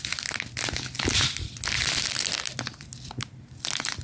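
Clear plastic packet of diamond-painting drills crinkling as it is handled, busiest in the first two and a half seconds, then a short burst of crinkling near the end.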